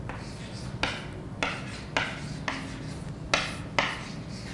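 Chalk writing on a chalkboard: about ten short strokes, each starting with a sharp tap as the chalk meets the board.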